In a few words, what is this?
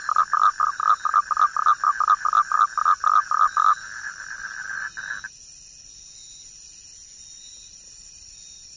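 frog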